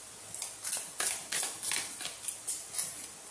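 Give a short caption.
A deck of tarot cards being shuffled by hand: a run of quick, crisp card strokes in two spells.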